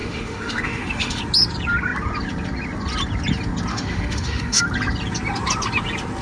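A flock of young guinea fowl and other young fowl giving short, scattered chirps and calls while feeding, over a faint steady hum.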